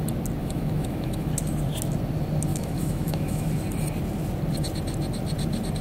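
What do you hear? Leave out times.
Blue carving wax being scraped and shaved with a wax carving instrument: faint, irregular short scratching strokes over a steady low hum.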